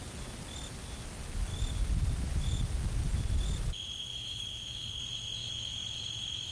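Crickets chirping at night, a short high chirp about once a second, over a low rumble that grows louder about two seconds in. About four seconds in this gives way to a steady, unbroken high insect trill that cuts off suddenly near the end.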